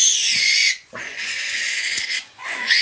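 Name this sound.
piglet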